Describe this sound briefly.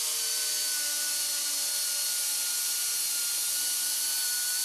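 Die grinder with a small abrasive disc running against the edge of a steel lawn mower blade, sharpening it.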